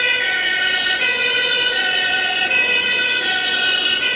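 Two-tone siren of a remote-controlled model fire truck, sounding continuously and stepping back and forth between two pitches.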